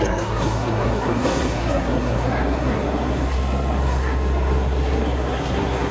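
City bus engine running close by, a steady low rumble that grows stronger about a second in, over street noise and people talking.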